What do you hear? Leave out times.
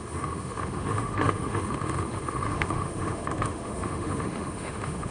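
Bicycle rolling along a dirt and gravel trail: continuous tyre noise with many small rattles and clicks from the bike over the rough ground, and some wind on the microphone.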